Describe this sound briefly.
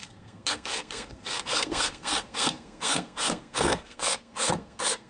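Cordless drill driving screws through a steel door jamb shield into a wooden door jamb.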